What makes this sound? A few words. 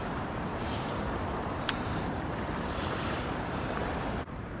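wind and waves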